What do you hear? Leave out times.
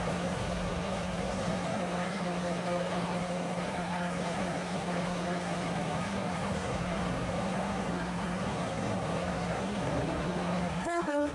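Diesel engine of a GWR Class 43 HST power car running with a steady drone as the train moves along the platform, with wheel and rail noise.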